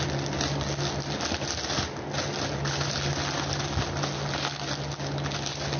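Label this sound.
plastic packaging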